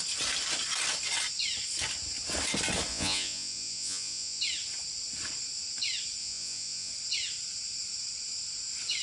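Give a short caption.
Forest insects droning steadily at a high pitch, over rustling and sharp handling clatter as a cloth backpack and a rusty iron leg-hold trap are picked up and moved among leaves.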